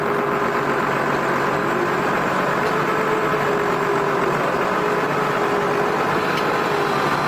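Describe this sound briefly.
Diesel farm tractor engine running steadily while it works a mounted reversible plough.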